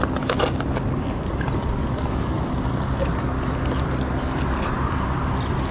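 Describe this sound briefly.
Tree climber's rope rigging.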